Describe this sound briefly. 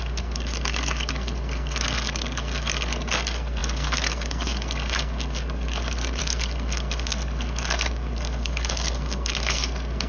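Clear plastic bag crinkling and rustling in irregular bursts as a radio is pulled out of it and handled, over a low steady hum.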